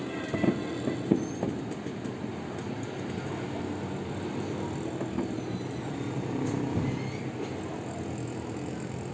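Two sharp pops of distant aerial fireworks about half a second in, over a steady low hum of city noise.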